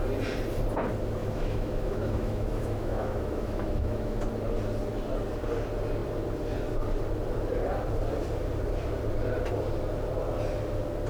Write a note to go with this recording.
train stop in Hamm after some chaos. it seems difficult to reach Berlin today, due to storms and flood damage. here, we are waiting for a train driver... (SONY PCM D50)